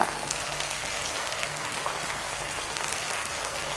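Chunks of meat sizzling in a frying pan, a steady even hiss of searing fat and juices.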